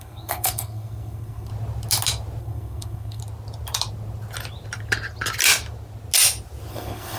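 A 9mm pistol being loaded by hand: a few light clicks as cartridges are pushed into the magazine, then two much louder, sharp clacks about a second apart, typical of the magazine being seated and the slide racked.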